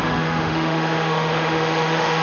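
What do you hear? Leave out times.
Diesel engines of a tractor and a self-propelled forage harvester running steadily while chopping maize.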